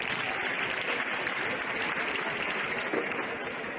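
Audience applauding, a dense steady clapping that swells early and eases off toward the end.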